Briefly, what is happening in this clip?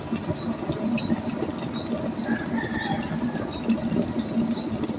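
Standard SEK-2.0LG glass electric kettle heating water, a steady low crackling rumble of bubbles forming as it nears the boil.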